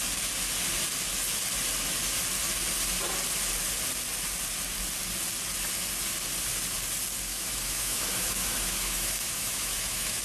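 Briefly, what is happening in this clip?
Shredded cabbage with turmeric and onion sizzling in a metal pot over a gas burner: a steady, even hiss.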